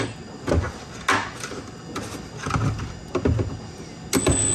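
Plastic heater duct and fittings being handled and secured under a UTV dash: scattered sharp clicks and knocks, with a small cluster near the end, over light rustling.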